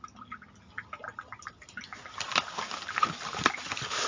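Light water dripping and trickling through the first half. About halfway through, louder rustling and soft taps take over as cards are laid down on a cloth-covered table.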